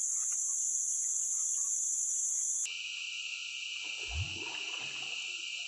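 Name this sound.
insects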